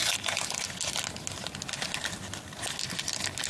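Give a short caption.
A Pokémon sticker pack's wrapper being torn open and crinkled by hand, as an irregular run of small crackles and tears.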